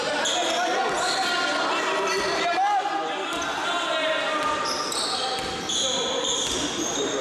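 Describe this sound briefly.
Basketball game sound in a large hall: a basketball bouncing on the hardwood court amid steady talk and shouts from players, coaches and spectators.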